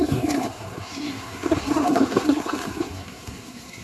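2021 American Standard Champion toilet flushing with the handle held down: water rushing and swirling out of the bowl, with a louder gurgling stretch from about one and a half to two and a half seconds in, then easing off.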